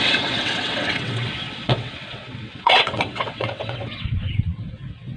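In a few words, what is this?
pouring water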